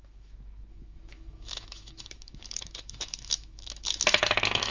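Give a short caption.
Plastic packaging (a bubble-padded mailer and a small clear bag) crinkling and tearing by hand, in scattered crackles.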